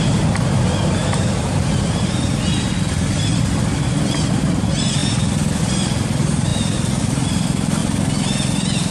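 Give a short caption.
Outdoor ambience: short, high chirping calls repeat irregularly over a steady low rumble.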